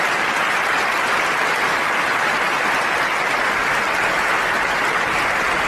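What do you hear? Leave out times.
Concert audience applauding steadily and densely.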